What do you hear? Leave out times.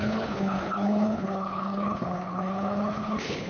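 A car's engine held at high, fairly steady revs while its tyres spin and squeal on the tarmac in a burnout.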